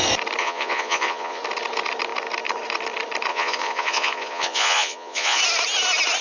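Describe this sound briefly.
Angle grinder running with a steady high whine as it grinds out rotten, punky wood.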